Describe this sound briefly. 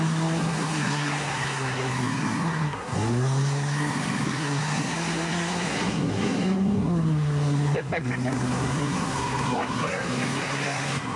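Oldsmobile sedan's engine with a modified exhaust, revving hard while it spins its wheels in mud.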